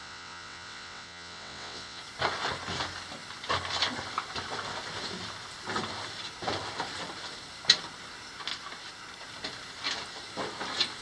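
Footsteps crunching on loose rock and rubble on a mine-tunnel floor, irregular, starting about two seconds in, with one sharp click partway through.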